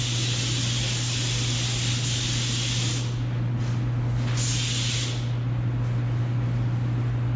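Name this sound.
spray gun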